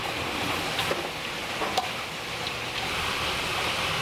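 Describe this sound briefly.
Gloved hands tossing shredded raw vegetables in a large stainless steel basin: a steady rustling hiss with scattered light clicks against the metal, over a low steady hum.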